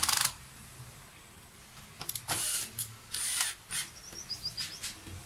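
Cordless drill-driver working into a wooden strip laid over an MDF board, running in short bursts: a loud one at the start with rapid clicking, then shorter ones about two to four seconds in. Faint bird chirps near the end.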